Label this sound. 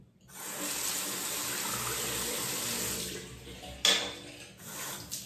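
water tap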